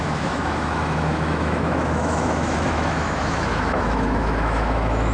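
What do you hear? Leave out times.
Wind buffeting the microphone, a steady rushing noise with low rumble.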